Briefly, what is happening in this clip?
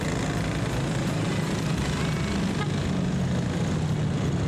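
Engines running steadily and loudly, a low hum whose pitch drifts up and down without stopping.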